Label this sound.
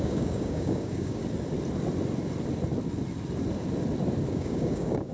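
wind noise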